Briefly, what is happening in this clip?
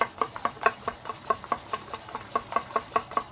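Paint being stirred in an airbrush's colour cup with a thin stick.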